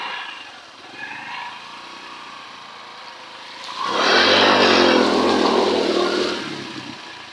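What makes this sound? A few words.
motorcycle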